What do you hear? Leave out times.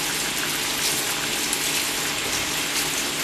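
Karaage deep-frying in a wide frying pan of hot oil: a steady, dense sizzle with many fine crackles.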